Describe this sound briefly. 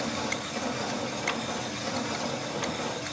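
Commercial drum coffee roaster running, a steady rushing noise as the batch of green coffee beans is charged from the hopper into the turning drum, with a few faint clicks.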